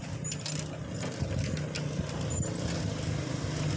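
Steady low drone of a motor vehicle engine over road and wind noise, with a few light clicks.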